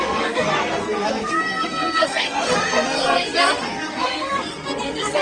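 Many children and adults chattering at once, a steady babble of overlapping voices with no single speaker standing out.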